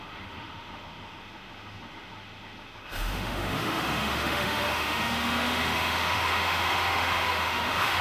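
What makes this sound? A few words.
car engine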